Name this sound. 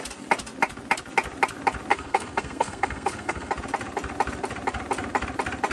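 diesel engine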